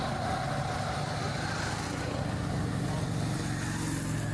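Cruiser motorcycle engine running at low speed as the bike rides past, a steady low engine hum that grows louder near the end.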